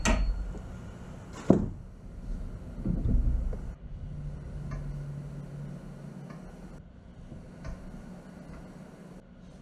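A hammer tapping a metal pin into a hole in a wooden mast: three quick sharp taps at the start, then a single louder knock about one and a half seconds in, followed by fainter handling sounds.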